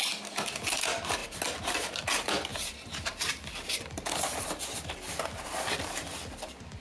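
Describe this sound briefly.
Cardboard retail packaging being handled and opened: irregular rustling, scraping and light tapping of card as the boxed cooler is lifted out and the box flaps are folded back.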